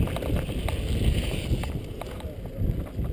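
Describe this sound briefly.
Wind buffeting a helmet-mounted camera's microphone, with mountain-bike tyres rolling over dirt and gravel and quick rattles and clicks from the bike.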